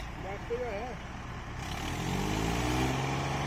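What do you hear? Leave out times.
Two diesel tractors, a Massey Ferguson 245 and a Mahindra Arjun chained together, running hard under heavy load, their pitch rising and falling as they are revved to pull a loaded sugarcane trolley through soft ground where the tyres slip.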